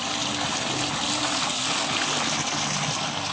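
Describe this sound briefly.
Swimming-pool waterfall: a sheet of water spilling from a raised stone wall into the pool, giving a steady splashing rush.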